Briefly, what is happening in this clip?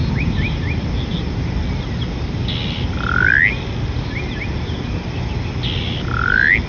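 An animal calling over and over.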